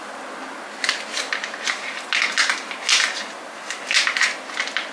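Small plastic spatula scraping and smearing thick cream face mask, a run of short, crisp, irregular scrapes starting about a second in.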